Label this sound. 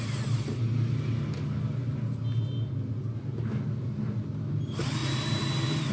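cordless drill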